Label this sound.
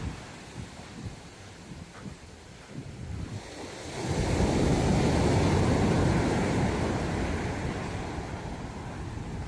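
ocean waves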